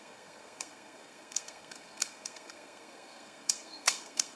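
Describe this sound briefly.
Plastic pieces of a stickerless QiYi MoFangGe Master Pyraminx, a four-layer pyramid twisty puzzle, clicking as its layers are turned by hand: irregular sharp clicks, single or in quick clusters, with short pauses between turns.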